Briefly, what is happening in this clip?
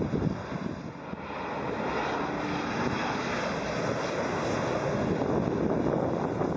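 Turbofan engines of Embraer regional jets on final approach with gear down: a steady, loud jet engine noise.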